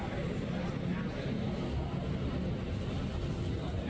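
Motor scooter engine running close by over a steady, loud, low rumble of street traffic.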